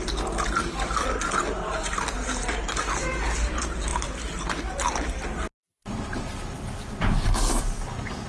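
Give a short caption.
Close-miked eating.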